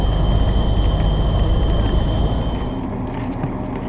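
Tour coach driving on a dirt road, heard from inside the cabin: a deep rumble of engine and tyres with a steady high whine. About three seconds in it drops suddenly to a quieter, steady low hum with scattered light clicks.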